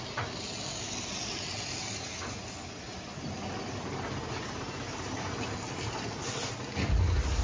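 Big Thunder Mountain Railroad mine-train roller coaster running along its track through a tunnel: a steady rushing hiss, joined about seven seconds in by a heavier low rumble.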